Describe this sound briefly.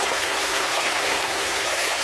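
Shallow rocky brook flowing and splashing over stones: a steady, even rush of water.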